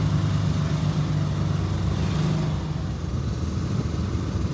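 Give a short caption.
Boat engine running at a steady speed with a low hum, over a constant rushing noise.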